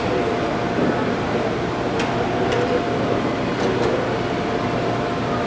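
Assembly-plant floor noise: a steady mechanical drone with a constant hum tone underneath, and a few short sharp metallic clicks around the middle.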